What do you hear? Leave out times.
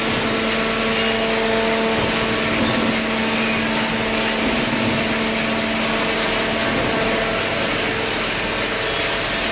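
Hydraulic cardboard baler running: its electric motor and hydraulic pump give a steady hum and drone over a wash of machine noise, the drone swelling slightly now and then.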